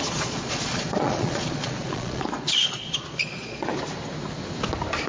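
Tennis rally on a hard court: sharp pops of the ball coming off racket strings and bouncing on the court, about a second apart.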